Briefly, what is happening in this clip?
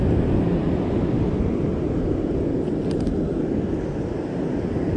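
Ocean surf washing over the sand with wind buffeting the microphone: a steady rushing noise.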